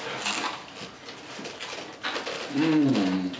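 Eating at a table: a few light clicks of cutlery and hands on a plate, then a short hummed vocal sound whose pitch rises and falls, about two and a half seconds in.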